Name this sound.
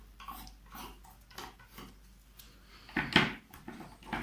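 paint stroke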